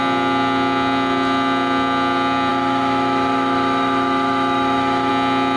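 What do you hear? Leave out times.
Homemade air-driven organ of plastic tubing sounding a sustained drone chord of many held tones.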